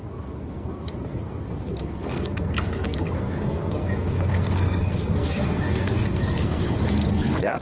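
A boat motor running steadily with a low hum, growing gradually louder over several seconds.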